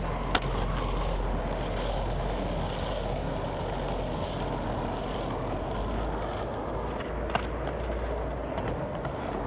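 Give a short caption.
Skateboard wheels rolling over pavement, a steady rumble, with several sharp clacks of boards popping and landing spread through it.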